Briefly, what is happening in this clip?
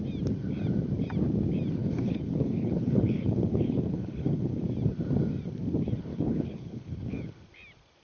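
Wind buffeting the microphone.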